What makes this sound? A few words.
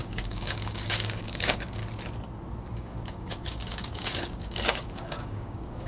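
foil wrapper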